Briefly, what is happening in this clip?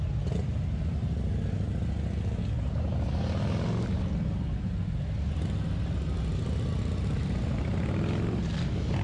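Motorcycle engines running in a steady low rumble, with a crowd talking in the background.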